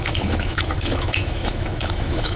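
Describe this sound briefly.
Eating sounds: utensils clicking against plates and bowls in a string of short clicks, with crunching and chewing.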